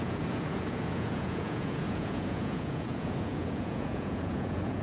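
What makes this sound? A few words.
ocean waves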